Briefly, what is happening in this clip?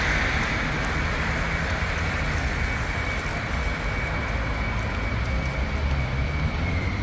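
Steady city traffic noise.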